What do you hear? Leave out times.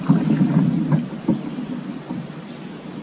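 Double-bladed paddle stroking a sit-on-top fishing kayak through calm creek water: irregular dips and splashes with light knocks, in two bouts with a lull between them.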